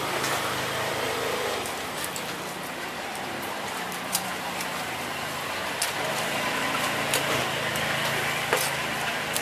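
Steel cleaver knocking on a wooden chopping block as a fish is sliced and chopped: a handful of sharp knocks spread through the second half, the loudest about nine and a half seconds in, over a steady background hum.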